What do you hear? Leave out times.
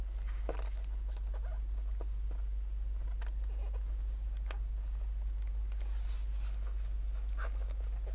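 Gloved fingers pressing a rubber foot strip back into its groove on a laptop's bottom cover, making scattered faint rubbing and small clicks. A steady low hum runs underneath and is the loudest sound.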